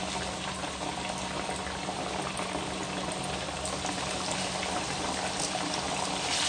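Egg-and-cornstarch-coated chicken pieces deep-frying in hot oil, the oil bubbling and sizzling as pieces are lowered in; the frying grows louder near the end.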